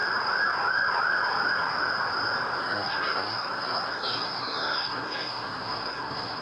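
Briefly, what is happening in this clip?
Outdoor nature ambience: a steady high-pitched drone over a dense rushing noise.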